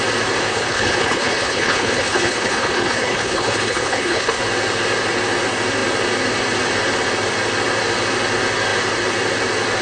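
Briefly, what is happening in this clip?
Gas torch flame burning with a steady, continuous hiss, heating a brass joint for silver soldering.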